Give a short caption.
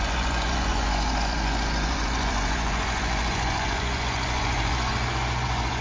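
Ford farm tractor's diesel engine working under load as it pulls a seven-disc plough through the soil.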